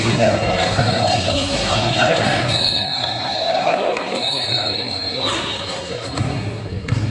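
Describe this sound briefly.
Basketball being dribbled on a hardwood gym floor, with sneakers squeaking on the court and players and spectators calling out, all echoing in the large hall.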